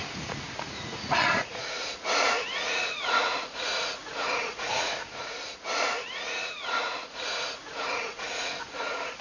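A man's rapid, strained breathing in pain, short breaths about every half second to second. A high arching call sounds twice, about three and a half seconds apart.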